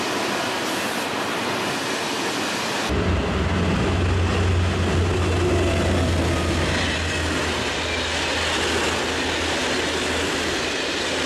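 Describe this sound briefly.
Passing SNCF trains hauled by CC 72100 diesel locomotives: a steady running noise of coaches rolling by.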